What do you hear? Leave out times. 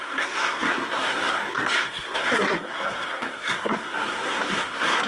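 Irregular sharp slaps and pats of bread dough being pressed and shaped by hand on a stone slab in a bakery, with people's voices in the background.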